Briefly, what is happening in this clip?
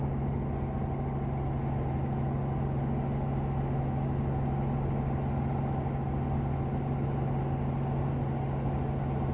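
Robinson helicopter in flight, heard inside the cabin: a steady drone of engine and main rotor, with a deep hum and a higher whine that hold one pitch.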